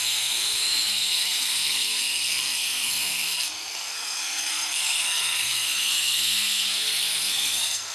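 A loud, steady high-pitched hiss that dips briefly twice, with faint voices underneath.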